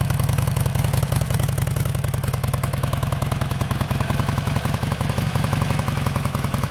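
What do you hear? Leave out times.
Harley-Davidson Sportster 1200's fuel-injected 1200cc V-twin idling with a steady pulsing beat.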